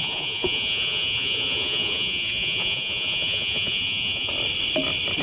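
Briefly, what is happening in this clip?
A steady chorus of crickets and other night insects.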